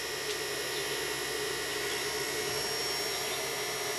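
A steady machine hum with thin, faint high whining tones over it, unchanging throughout.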